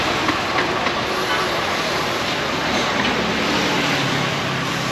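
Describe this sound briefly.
Steady, dense noise of street traffic mixed with a charcoal rotisserie grill roasting ducks and chickens, with a few faint crackles.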